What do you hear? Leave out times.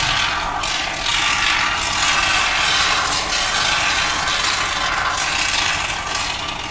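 Aerosol can of expanding spray foam hissing and sputtering steadily as foam is dispensed, the hiss swelling and easing.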